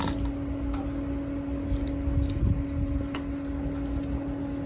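Small clicks and handling sounds of fingers working plastic wire nuts onto low-voltage wire leads, with a low thump about two and a half seconds in, over a steady low hum.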